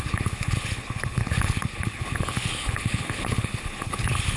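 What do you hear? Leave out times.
Windsurf board planing over choppy water, its hull slapping the chop in irregular sharp smacks over a low rumble of wind and water.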